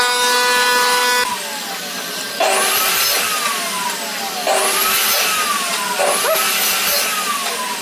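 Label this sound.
band saw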